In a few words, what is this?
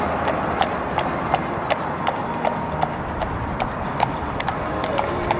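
horse hooves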